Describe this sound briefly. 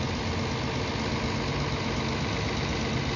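Scania R truck's diesel engine idling steadily, heard close up in the open engine bay.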